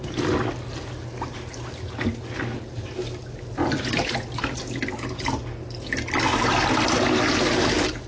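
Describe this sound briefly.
Sponge soaked in dish soap suds being squeezed by hand, squelching and crackling wetly.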